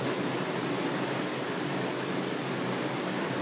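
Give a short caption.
Steady hiss of compressed air through a gravity-feed paint spray gun as paint is sprayed onto a car panel, over the constant rush and low hum of the spray booth's ventilation. The hiss eases slightly a few times as the trigger is let off between passes.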